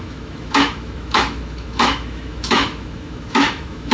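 Knife slicing a banana, each cut ending in a sharp knock on the cutting surface, six times at a steady pace of about one cut every two-thirds of a second.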